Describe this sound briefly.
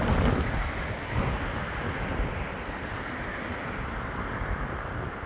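Bombardier Flexity 2 light-rail tram running in to the stop along the track, with wind rumbling on the microphone.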